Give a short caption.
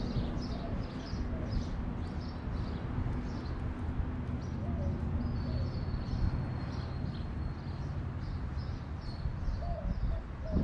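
Birds chirping in rapid repeated calls over the steady low rumble of street traffic.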